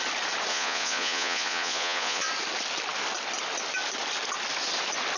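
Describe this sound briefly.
Fried rice sizzling in a wok over a campfire as it is stirred with a metal ladle, a steady rain-like hiss broken by scattered clicks and scrapes of the ladle against the pan.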